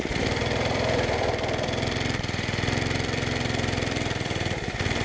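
Briggs & Stratton 5 hp flathead single-cylinder engine running steadily on a go-kart as it is driven, heard from the driver's seat as a fast, even string of firing pulses with small changes in pitch.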